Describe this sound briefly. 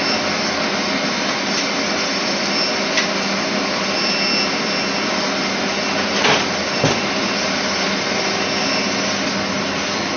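Steady whirring drone of a fan running in the garage, with a faint whine. Over it come a few light clicks of metal parts being handled.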